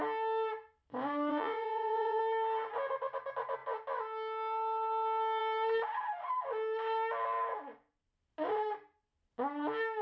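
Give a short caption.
A large shofar is blown in a series of loud blasts, each jumping from a low note up to a higher one.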